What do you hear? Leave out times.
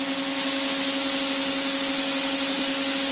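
Vertical single-beam hydraulic log splitter running with a steady hum.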